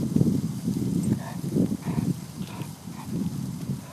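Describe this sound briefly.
Footsteps of a walker and a large puppy's paws on a wet road, irregular and low.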